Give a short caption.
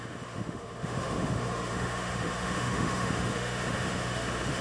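A vehicle's engine running as it drives along a rough dirt track.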